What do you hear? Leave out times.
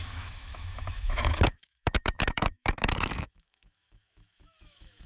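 Wind and wheel roar rushing past a pole-mounted camera on a fast downhill longboard run.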